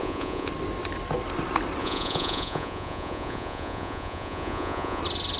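Two short, high, fast trills about three seconds apart, typical of a small songbird singing, with scattered light clicks over a steady low background hum.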